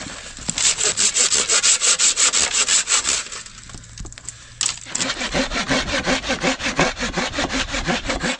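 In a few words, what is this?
handsaw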